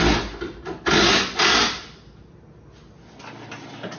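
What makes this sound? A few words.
drill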